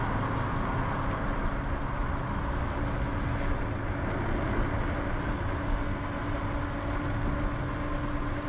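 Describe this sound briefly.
Wind rushing over the camera microphone.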